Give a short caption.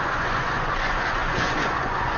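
Car road and engine noise picked up by a dashcam while driving at motorway speed, with a few short knocks.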